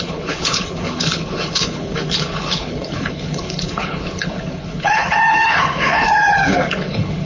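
A rooster crowing once, loud, a little over four and a half seconds in, in a long two-part call. Before it, small clicks and mouth noises of someone eating a meal by hand.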